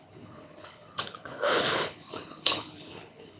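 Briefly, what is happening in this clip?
Close-up eating sounds of instant noodles: a person slurping and chewing, with a few short sharp mouth or fork clicks.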